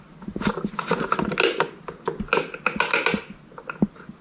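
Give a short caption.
Socket wrench tightening a bolt on a motorcycle's plastic bodywork: a string of sharp, irregular clicks and knocks.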